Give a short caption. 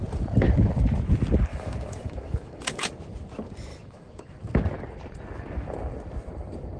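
Gunfire on a three-gun match stage.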